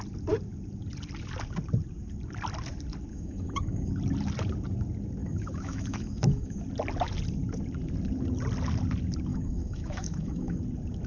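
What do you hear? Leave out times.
Kayak paddling.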